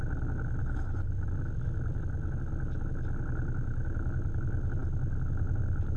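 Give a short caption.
Boat's engine running steadily: a continuous low rumble with a steady higher hum above it.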